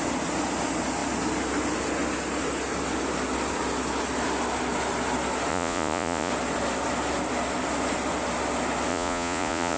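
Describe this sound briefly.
Tractor-driven maize sheller (thresher) running steadily at working speed: a constant loud mechanical din of the engine and the spinning drum, with no change in pace.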